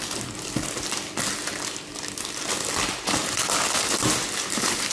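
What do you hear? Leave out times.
Clear plastic shrink-wrap being torn open and peeled off a cardboard keyboard box, crinkling and crackling irregularly throughout.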